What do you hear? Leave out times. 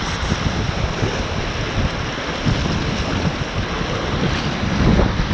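Ocean surf washing and breaking over a rocky shoreline, with wind buffeting the microphone in gusts.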